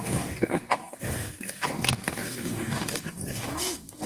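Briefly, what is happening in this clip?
Cows grazing right at the microphone, tearing grass and weeds and chewing them in a quick run of crisp rips and crunches.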